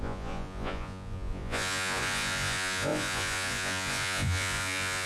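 Tap water running steadily into a plastic basin, starting abruptly about one and a half seconds in, with two dull knocks partway through.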